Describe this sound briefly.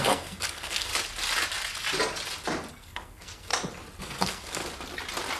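A cardboard shipping box being opened by hand: packing tape pulled off the top and the cardboard flaps and packing inside crinkling and rustling in a string of irregular rips and scrapes.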